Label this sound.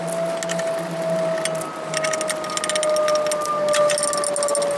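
metal parts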